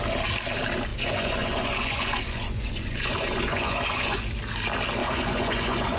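Tap water running into a stainless steel bowl of soaked glutinous rice in a steel sink, while a hand swishes the rice through the water to rinse it. The running water is steady, with slight swells as the hand stirs, and cuts off suddenly at the end.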